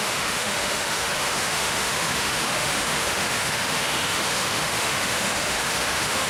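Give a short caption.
Shallow stream running over stones, a steady rush of water.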